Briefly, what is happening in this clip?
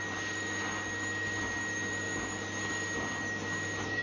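Build-A-Bear stuffing machine's blower running steadily, blowing fluff through the nozzle into a plush shark.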